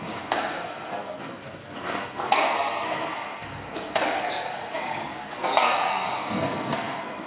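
Squash rally: the ball is struck hard by the rackets and off the walls, four sharp echoing hits spaced about one and a half to two seconds apart.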